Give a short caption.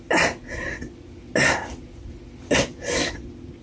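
A man breathing hard in time with push-ups.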